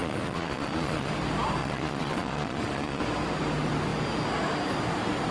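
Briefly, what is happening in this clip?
Tokyo Metro 02 series subway train standing at an underground platform with its doors open, its equipment humming steadily.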